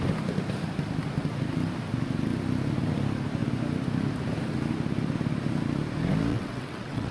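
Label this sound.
motorcycle engine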